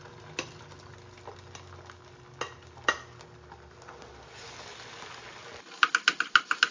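Rice and egg frying in a non-stick pan, with a few light clicks of a plastic rice paddle as the cooked rice is scraped out of a glass bowl into the pan. The sizzle grows about four and a half seconds in, and about a second later rapid rhythmic stirring strokes start in the pan, about six or seven a second.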